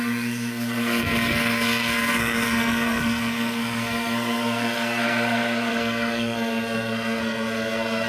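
Paramotor trike's engine and propeller running at a steady pitch as it takes off and climbs away, gradually getting quieter with distance.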